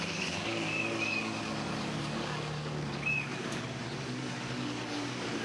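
McLaren Senna's twin-turbo V8 running at low revs as the car rolls past, a steady low engine note.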